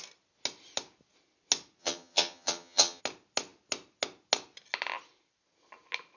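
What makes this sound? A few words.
hammer on anvil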